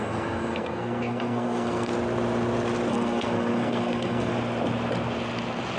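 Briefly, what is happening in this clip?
Norfolk Southern double-stack intermodal freight cars rolling past on the rails: a steady rumble and hiss with a few sharp clicks and clanks.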